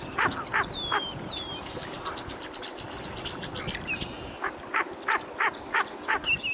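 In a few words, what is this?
animal calls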